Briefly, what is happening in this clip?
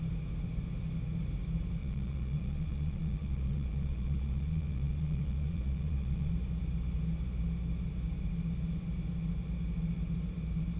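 Steady drone of a light training aircraft's piston engine and propeller in flight, heard inside the cockpit: an even low hum with a constant higher whine over it.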